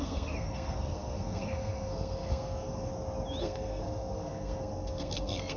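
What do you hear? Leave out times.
Small birds chirping, short falling calls scattered through.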